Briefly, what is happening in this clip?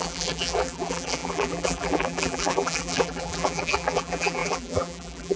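Close-miked eating of dumplings: bites into the dumpling skins and steady wet chewing, a dense run of sharp clicks and squelches, over a faint steady low hum.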